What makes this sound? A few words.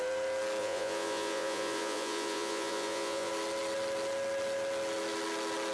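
steam whistle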